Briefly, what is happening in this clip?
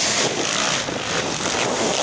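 Sidecarcross outfits' motorcycle engines running on the motocross track, several engines mixing, with pitch rising and falling as they rev.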